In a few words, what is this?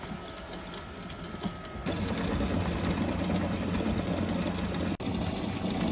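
boat engine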